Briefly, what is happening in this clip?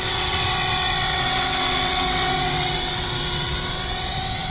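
EXI 450 Pro electric RC helicopter (an Align T-Rex 450 Pro clone) in forward flight: a steady motor-and-gear whine with rotor whir, its pitch drifting gently up and down as it speeds up and turns.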